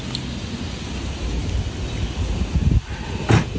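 A low, steady outdoor rumble, with one short clink about three seconds in.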